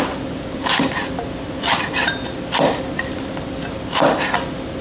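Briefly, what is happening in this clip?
Chef's knife slicing green onion whites diagonally on a plastic cutting board.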